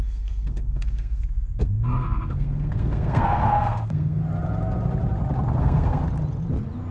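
Car engine running and revving up as it accelerates, its pitch climbing in steps, with a brief higher squeal about halfway through.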